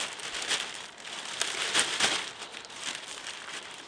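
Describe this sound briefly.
Black plastic garbage bag rustling and crinkling as it is pulled and tucked around an engine block, with louder crinkles now and then.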